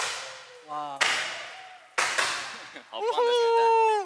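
Confetti cannons going off, two sharp bangs about two seconds apart, each trailing off in a hiss over about a second. Voices call out between them, and a long held 'ah' follows near the end.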